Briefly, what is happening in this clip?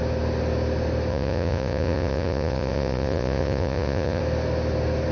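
Steady drone of a Cessna 182G Skylane's six-cylinder Continental O-470 engine and propeller in cruise flight, heard inside the cockpit.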